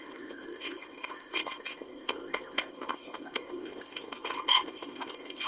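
Soft clicks and pops as a spoon stirs a simmering coconut-milk and sugar mixture in a metal pan. A sharp high chirp about four and a half seconds in, and a longer, slightly falling chirp near the end, are the loudest sounds.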